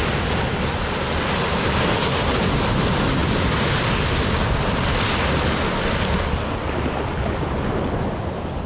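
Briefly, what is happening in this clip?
Pacific Ocean surf breaking and washing up a sandy beach, rising and falling in swells.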